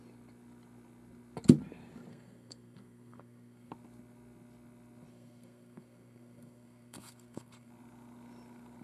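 A diecast toy engine set down on a model railway layout with one sharp knock about one and a half seconds in, followed by a few faint clicks as it is handled. A steady low electrical hum runs underneath.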